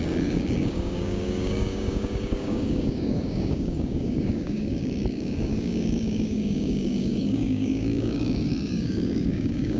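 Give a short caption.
Onboard sound of a Honda 70cc race motorcycle's small single-cylinder engine, revving up in rising sweeps and dropping back again and again as it accelerates out of corners and backs off into them, over a steady rush of wind and spray noise.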